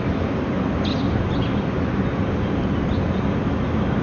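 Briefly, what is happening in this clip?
Outdoor background noise: a steady low rumble.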